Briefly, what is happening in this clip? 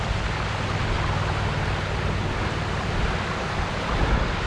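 Recumbent trike wheels ploughing through shallow floodwater, throwing up spray: a steady rushing splash with several louder surges.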